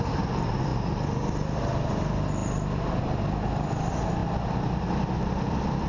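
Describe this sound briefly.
A racing go-kart heard from on board, its motor's pitch rising and falling with speed through the corners over a constant heavy rumble. Brief high squeals come a few times.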